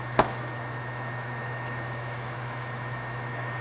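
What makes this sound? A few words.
hum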